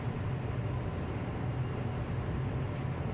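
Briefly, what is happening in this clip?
Steady, loud machinery drone with a strong low hum, with a few light metallic clicks from work at the generator's battery terminals.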